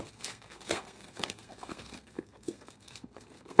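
Trading-card pack wrappers crinkling and being torn open by hand, an irregular run of crackles and rustles; a man's voice starts right at the end.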